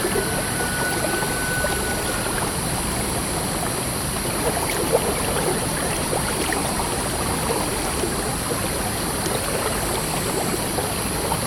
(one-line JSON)
{"title": "Taomi River, Puli Township, Taiwan - sound of water streams", "date": "2015-08-12 06:06:00", "description": "Early morning, Bird calls, sound of water streams, Crowing sounds\nZoom H2n MS+XY", "latitude": "23.94", "longitude": "120.94", "altitude": "452", "timezone": "Asia/Taipei"}